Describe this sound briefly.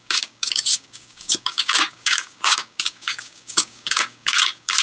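A deck of tarot or oracle cards being shuffled by hand.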